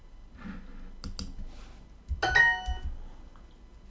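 Two mouse clicks on word tiles a little over a second in, then a short bright chime about two and a half seconds in: the Duolingo app's correct-answer sound, marking the translation as right.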